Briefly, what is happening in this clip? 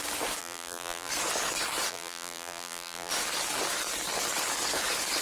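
Gentle rain falling steadily onto a small pond, drops hitting the water surface: an even hiss, weighted toward the high end, with many fine drop ticks.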